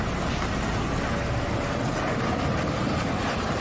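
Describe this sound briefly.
Heavy loaded trucks' diesel engines running as they pull through deep mud and muddy water.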